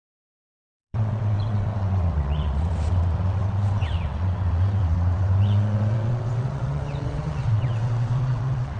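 Silent for about a second and a half, then a vehicle engine runs with a low hum that slowly rises and falls in pitch over a steady noise bed. Short bird chirps come through several times above it.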